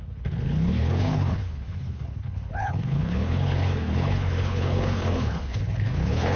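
Side-by-side UTV engine revving hard in repeated surges, its pitch climbing, falling back, holding, then climbing again near the end. A short high-pitched sound cuts in about three seconds in.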